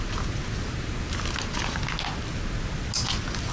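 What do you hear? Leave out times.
Thin clear plastic bags and PEVA shower-curtain sheeting crinkling and rustling as hands open and unfold them, in uneven bursts with a few sharp crackles and short tearing sounds.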